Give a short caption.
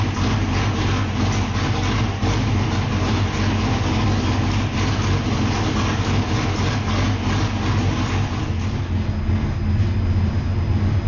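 383 cubic-inch small-block Chevy stroker V8 with a solid roller cam idling loudly and steadily on an engine dyno, a slightly ratty but smooth idle at about 700 rpm.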